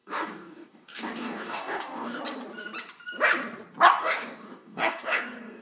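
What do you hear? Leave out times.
Two dogs, a Rottweiler puppy and a Yorkshire terrier, growling and barking in play while tugging at a long plush toy. There is a run of short growls and sharper barks.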